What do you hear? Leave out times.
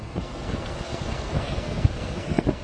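Wind buffeting the microphone in uneven gusts, over the steady rushing hum of a taxiing twin-engine wide-body jet airliner's engines at low thrust.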